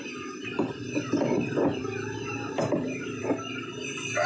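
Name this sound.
rooster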